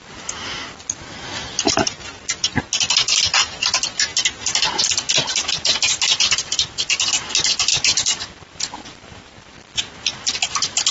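Computer keyboard typing, faint: a long run of rapid keystrokes, a short pause, then a second shorter run, with one last key press near the end.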